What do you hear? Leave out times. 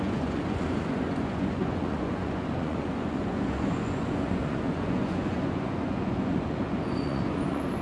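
Steady city street traffic noise from idling and slow-moving cars, taxis and trucks.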